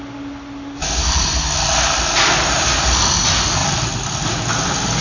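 A faint steady hum, then about a second in an overhead electric hoist starts running loud and steady, lifting the aluminum boat hull.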